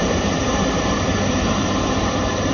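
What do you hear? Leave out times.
Airbus A300 freighter's twin turbofan engines running as it taxis past.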